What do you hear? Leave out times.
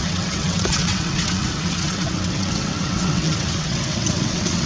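Steady low background rumble with an even hiss over it and a few faint ticks.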